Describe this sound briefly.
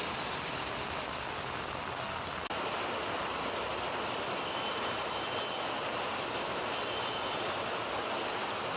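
Heavy rain falling with floodwater running across a road.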